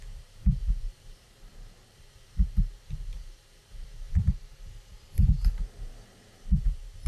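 Scattered keystrokes on a computer keyboard: soft, low taps at irregular intervals, some in quick pairs.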